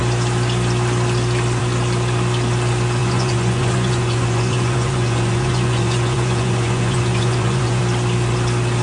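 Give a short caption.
Aquarium filter running: a steady trickle of water splashing back into the tank over a constant low electric hum.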